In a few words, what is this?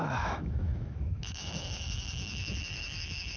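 fly reel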